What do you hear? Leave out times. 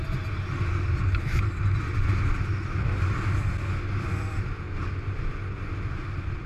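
Dirt bike engine running at a steady cruising speed, heard from a helmet-mounted camera, with wind rushing over the microphone.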